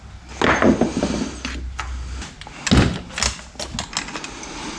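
Steering column and hand tools being handled on a workbench: a rattling clatter about half a second in, a heavy knock a couple of seconds later, then several light clicks and taps.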